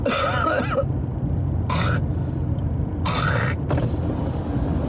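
Steady low road and engine rumble inside a moving car's cabin, with a man's wordless vocal sounds on top: a groan about a quarter of a second in, then two short breathy sounds around two seconds and three and a half seconds in.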